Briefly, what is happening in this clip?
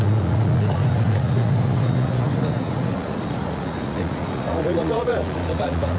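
A vehicle engine idling with a steady low hum under indistinct talking of people nearby.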